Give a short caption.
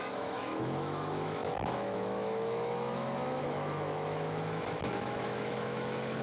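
V8 car engine heard from inside the cabin, running steadily.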